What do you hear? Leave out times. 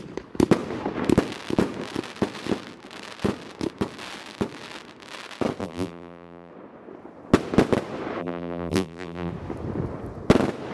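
Total FX Caged Tiger Pro firework barrage cake firing: a rapid string of shots and bursts close together.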